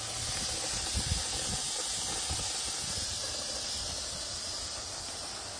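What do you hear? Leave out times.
Steady gas hiss at the refrigerant hose and service port of an air-conditioning condensing unit.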